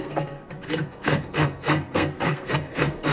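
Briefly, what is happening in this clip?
A peeled carrot being grated by hand on a metal box grater.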